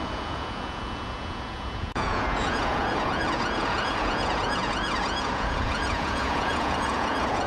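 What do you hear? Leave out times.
UK police vehicle sirens, one vehicle after another, loud.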